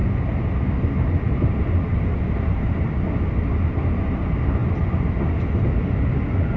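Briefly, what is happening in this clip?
Keisei Skyliner express train running steadily at speed, heard from inside the car: a continuous low rumble of wheels on rail with a faint steady whine and a few light clicks.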